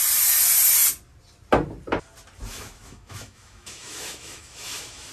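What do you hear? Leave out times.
Aerosol spray adhesive hissing from the can in bursts: two short puffs.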